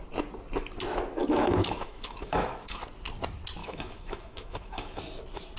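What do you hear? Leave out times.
Close-miked eating of roasted laver (gim) wrapped around rice: mouth clicks, lip smacks, chewing and light crunching.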